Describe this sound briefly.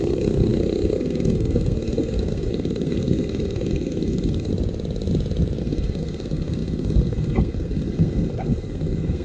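Stinger 26cc two-stroke gasoline engine of a large RC model biplane idling steadily on the ground, a rough, even drone.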